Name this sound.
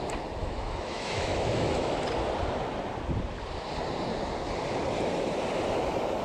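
ocean waves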